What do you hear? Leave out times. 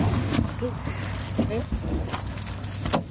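Indistinct talk from several people over a steady low hum, with scattered short crackles and knocks.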